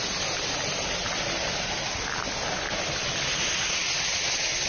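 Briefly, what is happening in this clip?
Small waterfall's falling water making a steady, high hiss, with a few faint ticks.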